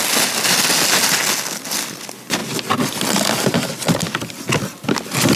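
Crinkling and rustling from handling, then a few scattered knocks and thumps; the sound dies away shortly before the end.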